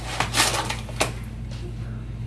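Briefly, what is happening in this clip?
A metal measuring cup scooping granulated sugar out of a paper sugar bag: a few sharp clicks and scrapes with dry rustling of the bag, over a steady low hum.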